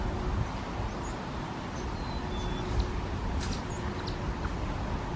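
Outdoor ambience: steady low rumbling background noise with a faint steady hum, with a few short, faint high bird chirps scattered through it and a few brief clicks a little before the middle.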